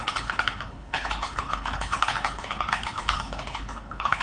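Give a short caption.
Continuous typing on a Dygma Raise 2 split mechanical keyboard fitted with pre-lubed 50-gram switches.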